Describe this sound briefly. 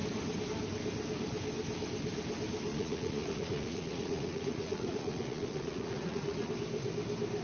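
A machine or engine running steadily: a constant hum with a steady tone over a rushing noise.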